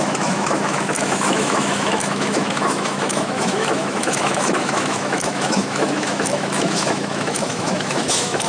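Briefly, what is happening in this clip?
International Harvester 10-horsepower Mogul single-cylinder engine running: a string of sharp clacks over a steady low hum.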